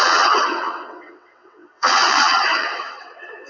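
Two pistol shots about two seconds apart, each a sharp crack that dies away over about a second, heard as a TV soundtrack played through classroom speakers with room echo.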